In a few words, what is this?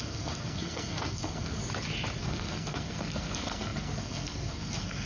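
taps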